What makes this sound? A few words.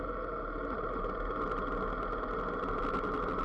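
vehicle engine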